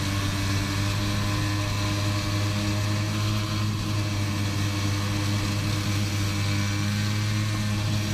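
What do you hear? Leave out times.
80cc two-stroke racing kart engine at speed, heard from on board, running steadily high in its revs.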